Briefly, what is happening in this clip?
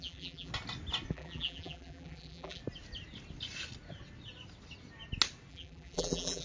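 Outdoor village ambience: small birds chirping in quick repeated runs, with scattered knocks and clatters from work close by.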